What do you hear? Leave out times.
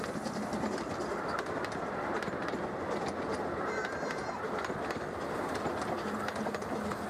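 Narrow-gauge steam train approaching and passing close by, its wheels clicking over the rail joints, with a hiss of steam.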